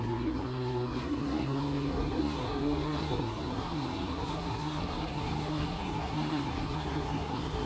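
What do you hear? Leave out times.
Motorcycle engine running at a steady high speed while riding, with wind and road noise.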